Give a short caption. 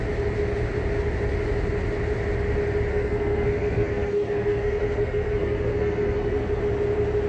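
A pilot boat's engines running steadily underway: a constant heavy drone with a steady whine held at one pitch.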